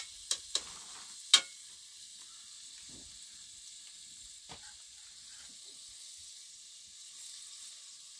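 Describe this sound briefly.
Hissing and crackling of flatbread cooking over a wood fire.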